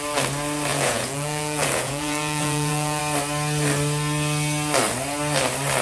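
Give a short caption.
Battery-powered string trimmer with an auto-feed line head.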